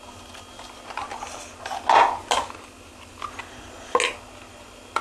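Handling noise: a few sharp knocks and clicks, the loudest about two seconds in, a smaller one just after it, and another about four seconds in.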